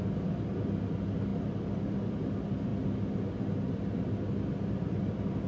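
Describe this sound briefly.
A steady mechanical hum with a low rushing noise, like a motor or fan running, holding an even level throughout.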